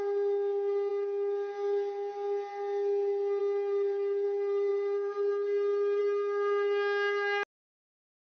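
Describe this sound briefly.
Conch shell (shankh) blown in one long, steady, horn-like note, the call that closes an aarti.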